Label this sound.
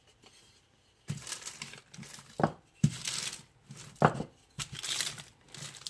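baking paper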